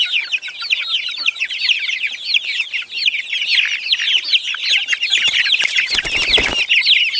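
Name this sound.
chick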